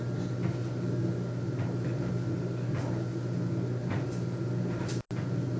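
A steady low hum with a few faint, scattered clicks and knocks.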